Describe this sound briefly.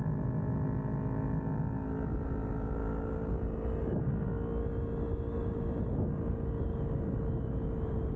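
Kawasaki Ninja 250R's parallel-twin engine running under way.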